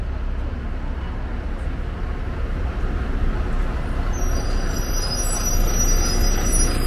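Road traffic rumbling at close range, growing louder as a double-decker bus draws alongside. From about four and a half seconds in, several high-pitched whining tones join in.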